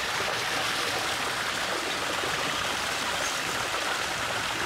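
Steady rush of running water, an even hiss with no separate splashes or calls.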